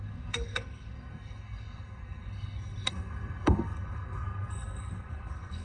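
A ceramic bowl handled on a table: a couple of light clicks early, then two sharp knocks about three seconds in, the second the louder, as the bowl is set down.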